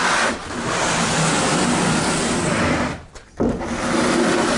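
Long wooden sanding block with 60-grit sandpaper rubbing along cork roadbed in long strokes, a steady scratchy rasp broken by brief pauses as the stroke turns. A single sharp knock about three and a half seconds in.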